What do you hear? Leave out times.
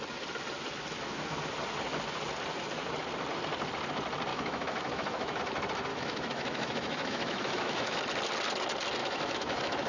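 Automatic car wash running over the car, heard from inside the cabin.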